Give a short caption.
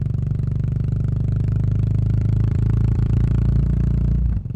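Yamaha SR400's air-cooled single-cylinder engine running through a Goods tapered cone slip-on muffler while riding.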